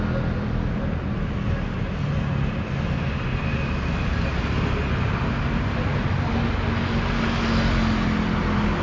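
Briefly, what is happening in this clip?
Light street traffic on a wide avenue.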